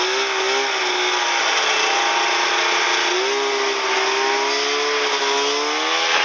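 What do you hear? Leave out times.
Snowmobile engine running as it is ridden over snow, its pitch rising and falling again and again as the throttle is opened and eased, over a steady rushing noise.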